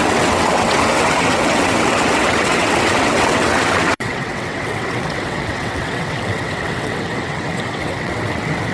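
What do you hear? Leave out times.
Waterfall pouring into a plunge pool: a steady, even rush of falling water.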